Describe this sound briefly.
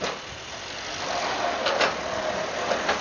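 Homemade tractor's engine running faintly in the distance.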